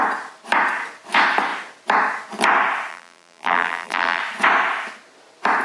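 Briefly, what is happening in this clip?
Kitchen knife slicing green olives on a wooden board.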